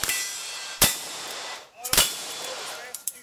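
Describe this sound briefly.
Cowboy action shooting stage.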